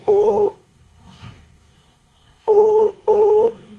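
Telephone ringback tone in a double-ring cadence, heard through a phone's speaker: one pair of short ring bursts at the start and another pair about three seconds in. The call is ringing at the other end and has not yet been answered.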